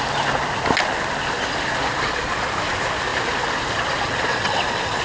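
A spinning reel's bail snaps shut with one sharp click about a second in, just after a cast. Otherwise only faint outdoor background hiss.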